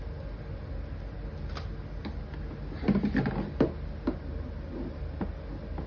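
Handling of a self-contained breathing apparatus set in its hard plastic carrying case: a cluster of knocks and clicks about two and a half to four seconds in as the hoses and fittings are lifted against the case, over a steady low hum.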